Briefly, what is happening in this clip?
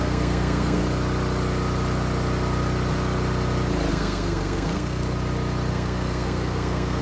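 Small gas engine of a Wolfe Ridge 28-ton log splitter running steadily while it splits firewood rounds.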